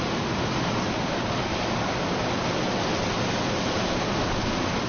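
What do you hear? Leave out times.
Hurricane wind blowing hard, a steady loud rush of noise, with wind buffeting the microphone.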